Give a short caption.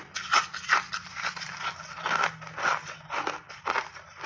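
Close-miked crunching of chunks of refrozen mixed-berry ice between the teeth.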